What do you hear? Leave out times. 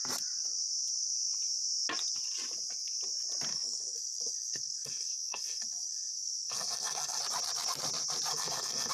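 A steady, high chorus of crickets runs throughout.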